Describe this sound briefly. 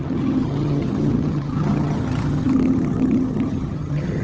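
Husqvarna TE510 enduro dirt bike's single-cylinder four-stroke engine, heard close up from the rider, revving up and down as the throttle is opened and rolled off through the trail's turns, with brief lulls where it backs off.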